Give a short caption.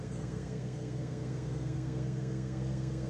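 The interior of a MAZ-105 articulated city bus under way.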